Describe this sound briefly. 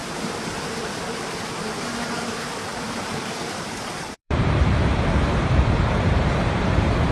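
Waterfall rushing.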